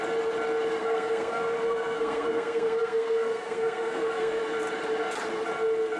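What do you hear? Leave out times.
Japanese level-crossing warning bell clanging as a Hankyu electric train runs past over the crossing on a sharp curve, with a steady high squeal from its wheels.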